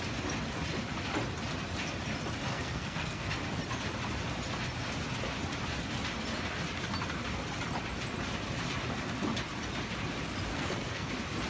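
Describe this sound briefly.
A construction and industrial waste sorting line running.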